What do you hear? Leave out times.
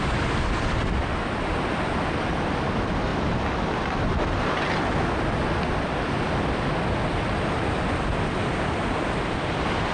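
Steady rushing of water from a whitewater channel, with wind on the microphone.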